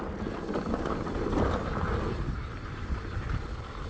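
Mountain bike rolling along a dry, rocky dirt singletrack: tyres crunching over loose gravel with wind rushing on the camera microphone, a steady noise that swells a little about halfway through.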